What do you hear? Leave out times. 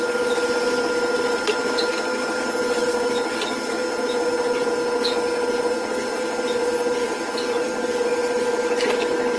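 Steady hum of a small electric motor running continuously at an even level, with a few faint scattered ticks.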